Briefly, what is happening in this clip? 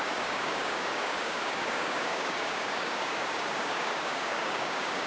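Shallow river rushing steadily over rocks and rapids, an even, unbroken rush of water.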